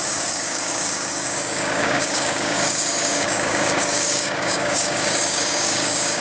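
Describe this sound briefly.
John Deere 2038R compact tractor's diesel engine running steadily while the loader puts pressure on a twisted loader arm, with the hiss of an oxy-acetylene torch heating the steel.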